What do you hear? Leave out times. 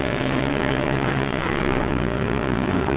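Busy street ambience: steady traffic noise.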